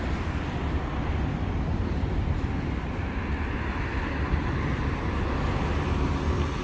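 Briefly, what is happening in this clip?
City road traffic.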